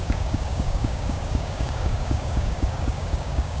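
Fingertips tapping on the collarbone point in EFT tapping: a quick, steady patter of dull taps, about six a second.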